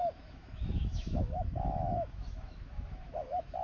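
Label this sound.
dove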